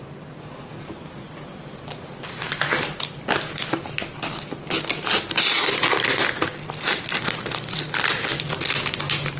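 Crinkling and tearing of a sticker packet's wrapper being handled and torn open, a run of crackly rustles starting about two seconds in and stopping near the end, loudest midway.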